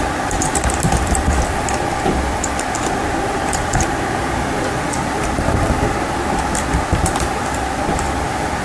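Computer keyboard typing: faint key clicks in a few short, irregular bursts with pauses between.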